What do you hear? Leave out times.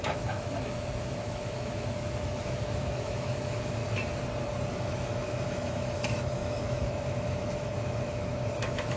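Electric motor of a stainless-steel stirring cooking kettle running steadily, a low hum with a steady whine over it, while the stirring arm turns through the mixture; a few sharp clicks come through now and then.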